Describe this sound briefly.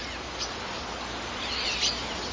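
Small birds chirping over a steady outdoor hiss.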